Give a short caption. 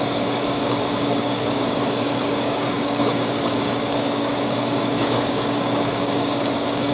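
A steady machine-like hum with a rushing noise and one constant low tone, unchanging throughout, with a few faint ticks.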